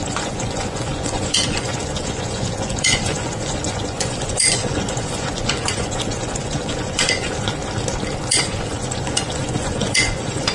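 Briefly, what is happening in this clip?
Chicken and vegetables simmering in sauce in a frying pan.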